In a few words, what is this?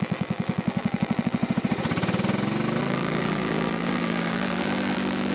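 lawn tractor engine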